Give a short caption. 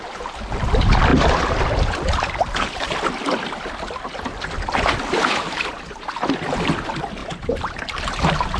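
Fast, shallow water of a small rapid rushing and splashing against the hull of a wooden strip canoe as it runs downstream.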